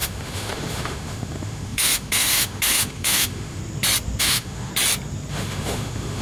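Aerosol spray-paint can hissing in short bursts as light coats are sprayed on: one brief spray at the start, then about seven quick sprays in a row from about one and a half seconds in.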